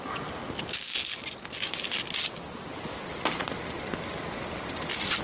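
Dry onion skin crinkling and tearing as it is peeled off with a knife, in two spells of rustling, the louder one about half a second in. Sharp pops from a small wood campfire crackle in between.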